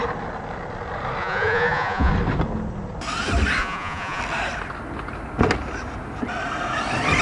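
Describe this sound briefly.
Radio-controlled monster truck revving in bursts, its motor whine rising and falling, with the tires spinning on loose dirt and several thumps as it hits ramps and lands jumps.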